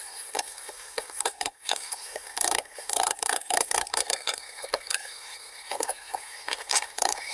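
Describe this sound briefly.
Wood chisel cutting a hand-made dovetail joint: scattered sharp knocks and taps on the wood.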